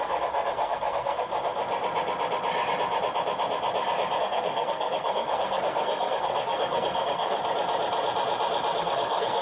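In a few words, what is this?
model train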